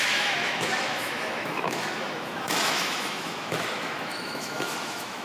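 Volleyballs thudding in a volleyball setting drill: balls struck by hands and bouncing on the indoor court. A loud echoing smack comes first, then lighter thuds about a second apart.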